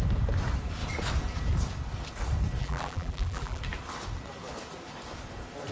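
Footsteps and shuffling on a hard concrete floor: irregular clicks and knocks over low thumps, fading toward the end.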